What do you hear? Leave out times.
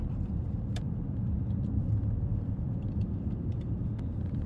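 Steady road and engine noise of a moving car, heard from inside the cabin as a continuous low rumble, with a few faint clicks scattered through it.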